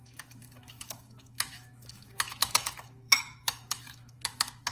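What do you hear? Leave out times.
Metal spoon stirring sour cream in a glass bowl, clicking and scraping against the glass in quick light ticks.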